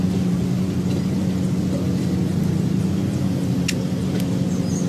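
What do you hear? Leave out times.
A steady, loud, low motor hum.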